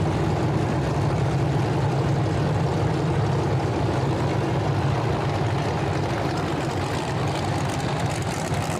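Weld-class demolition derby car engine running at idle, a loud steady rumble.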